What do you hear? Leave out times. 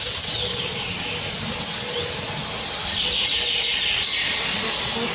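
Wild birds singing in a bog and forest.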